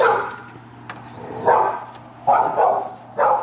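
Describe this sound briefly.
A dog barking repeatedly in short bursts, in several runs with pauses between, over a steady low hum.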